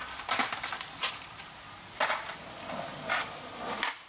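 Skateboard wheels rolling on asphalt with several sharp wooden clacks of the deck. Near the end the tail pops for a flip trick, the rolling noise stops while the board is in the air, and the board slaps down on the landing a moment later.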